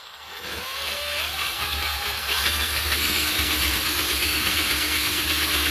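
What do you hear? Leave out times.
Cordless drill with a 5/32-inch twist bit boring a hole into a wooden board.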